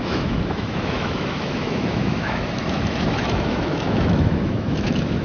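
Ocean surf washing onto the beach, with wind rumbling on the microphone. A few faint ticks about three and five seconds in.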